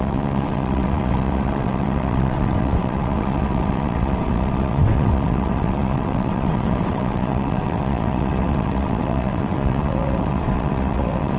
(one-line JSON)
{"title": "Coquina Beach, Bradenton Beach, Florida, USA - Coquina Beach Bus Stop", "date": "2021-03-26 09:30:00", "description": "Idling bus at bus stop.", "latitude": "27.45", "longitude": "-82.69", "altitude": "7", "timezone": "America/New_York"}